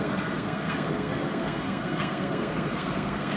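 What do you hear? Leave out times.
Folder-gluer line with a tape applicator running steadily at about 56 m/min, corrugated board blanks feeding through on belts: an even mechanical rumble and rattle with faint regular ticking.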